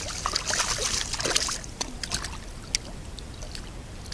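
Water splashing and trickling at the surface beside a boat's hull as a hooked fish thrashes, busiest in the first second and a half, then lighter crackles and drips.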